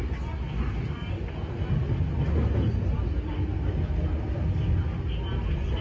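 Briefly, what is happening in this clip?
A Kinki Sharyo/Kawasaki-built MTR Tuen Ma line train running, heard from inside the car.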